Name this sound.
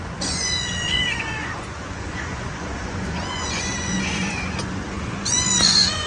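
kitten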